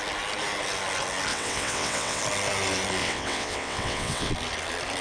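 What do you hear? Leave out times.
Large-scale model Brill railcar running along garden-railway track close by: a steady mechanical whir from its motor and wheels.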